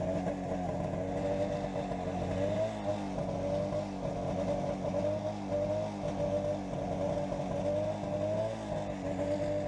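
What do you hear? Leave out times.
Arctic Cat Jag 440 Deluxe snowmobile's two-stroke engine running under way.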